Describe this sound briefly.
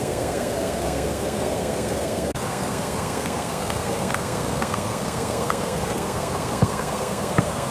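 Floodwater rushing steadily across a paved road.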